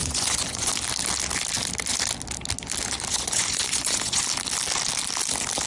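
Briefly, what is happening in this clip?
Clear plastic wrapper crinkling and crackling as a squishy toy is unwrapped by hand.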